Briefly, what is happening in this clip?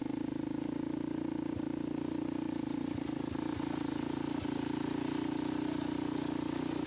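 Motorcycle engine running at a steady speed, heard from the bike while riding along a rocky riverbed.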